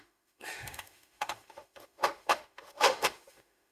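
Metal clanks and scrapes as a dished steel end plate is set back onto a VW Beetle alternator on a metal bench: a string of sharp knocks, the loudest ones between about two and three and a half seconds in.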